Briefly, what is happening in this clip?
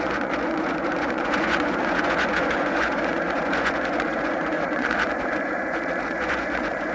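Steady road and wind noise of a road bicycle riding at speed on asphalt in a group of cyclists.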